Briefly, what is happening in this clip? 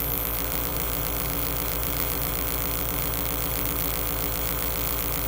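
Steady low electrical hum with hiss, and no other sound.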